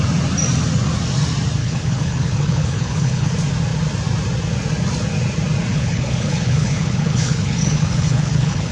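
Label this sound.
rumble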